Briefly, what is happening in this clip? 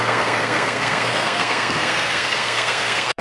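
O-scale model freight train rolling along its track: a steady rushing rumble of wheels and motors.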